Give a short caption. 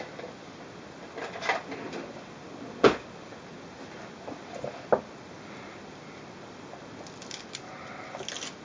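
Garlic cloves being peeled by hand on a wooden cutting board.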